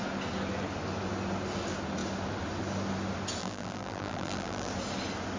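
Steady low hum under a dense, even background rumble of a crowded hall, with a few brief soft rustles or clinks.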